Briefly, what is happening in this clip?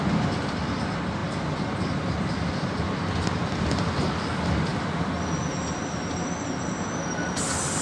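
Bus engine and road noise heard from inside the cabin of a PAZ 32054 bus while it drives, a steady rumble and hum.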